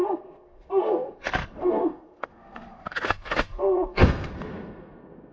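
Hunting dog barking repeatedly in short bursts while several gunshots crack out. The loudest shot comes about three and a half seconds in and echoes off the surroundings.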